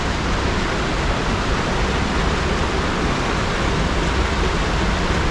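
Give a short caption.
Steady, even rush of cascading river water.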